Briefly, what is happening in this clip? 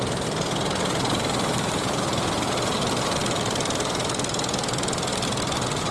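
Engines of motorised wooden fishing boats running steadily as the boats pass through the channel, over an even wash of water and wind.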